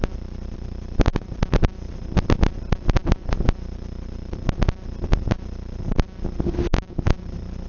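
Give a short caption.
Rally car at speed on a snowy gravel road, heard through its overloaded onboard camera microphone as a steady low hum broken by loud, irregular crackles and clicks.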